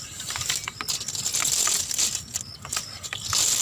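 Cast net rustling and crinkling as it is handled and dragged over grass, with a few sharp clicks; the rustling swells twice, about halfway through and again near the end.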